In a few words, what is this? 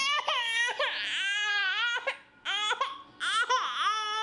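baby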